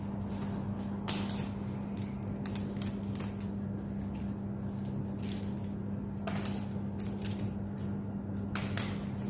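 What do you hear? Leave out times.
Scattered light clicks and rattles of a yellow fiber optic patch cord being coiled and handled, its plastic connectors tapping.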